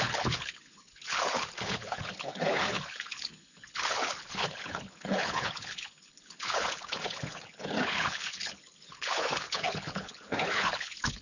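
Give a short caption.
Water being bailed by hand from a small boat's flooded, fish-filled hold with a plastic scoop.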